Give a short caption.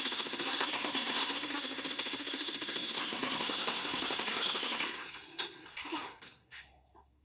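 Hydraulic breaker hammer on a John Deere 50D compact excavator pounding concrete with rapid, continuous blows.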